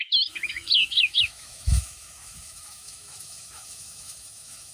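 Birds chirping rapidly, in quick high repeated calls, for about the first second and a half. A single dull thump comes about two seconds in. After it there is a faint, steady sizzle from the clay curry pot over the wood fire.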